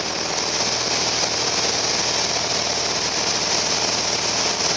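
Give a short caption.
Steady cabin drone of a Piper Cherokee Arrow's four-cylinder piston engine and propeller in level flight, with a strong, even high hiss of airflow over the cabin.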